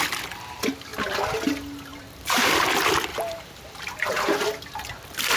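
Water poured from a plastic bowl into a plastic bucket: three splashing pours about three seconds apart, each lasting about half a second.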